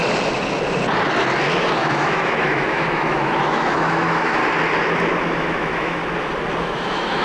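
Steady rushing roar of motor traffic driving through a road tunnel. It comes in about a second in and swells again near the end.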